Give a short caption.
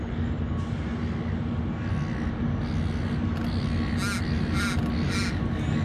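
Diesel locomotive engine running in the distance, a steady low drone that grows gradually louder.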